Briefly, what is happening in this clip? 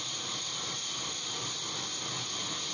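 Loud, steady hiss that holds the same level throughout, with no strokes or changes.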